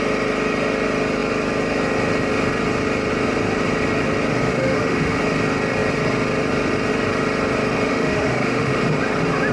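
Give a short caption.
Steel family roller coaster train rolling along its track with a steady running noise and hum, mixed with riders' voices.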